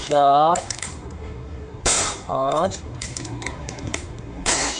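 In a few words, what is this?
air pistol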